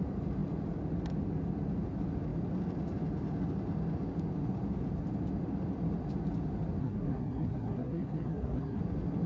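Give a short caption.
Jet airliner cabin noise in cruise flight: a steady, low rushing roar of engines and airflow that does not change.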